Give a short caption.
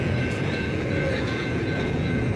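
Passenger coaches rolling slowly past, wheels clicking irregularly over the rail joints above a steady rumble, with a thin steady high squeal throughout.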